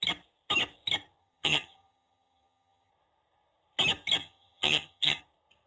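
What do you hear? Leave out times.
Peregrine falcon calling close to the nest-box microphone.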